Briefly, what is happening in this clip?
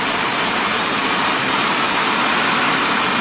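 Buckwheat hulling machine running steadily with grain passing through it: an even, dense mechanical noise.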